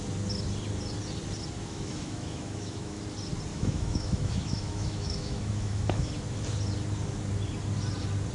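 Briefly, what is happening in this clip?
Street ambience: a steady low mechanical hum, with short high chirps repeating throughout and a few sharp clicks.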